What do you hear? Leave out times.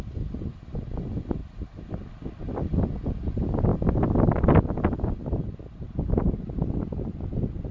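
Wind buffeting the microphone in irregular gusts: a low rumble that rises and falls.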